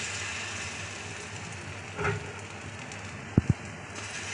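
Chickpea-flour batter sizzling in hot oil as it is ladled onto the pan and spread. Two short, low thumps come close together a little after three and a half seconds in.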